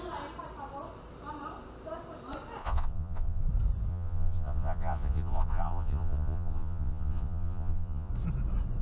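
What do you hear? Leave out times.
Inside a moving car's cabin: a loud, steady low rumble of road and engine noise.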